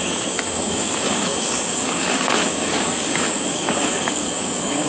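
Steady high-pitched drone of forest insects, with a few faint ticks and one sharp click about two and a half seconds in.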